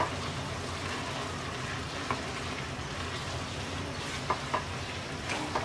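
Wooden spatula stirring boiled chana dal and spinach in a stainless steel karai over a steady sizzle. The spatula knocks lightly against the pan a few times.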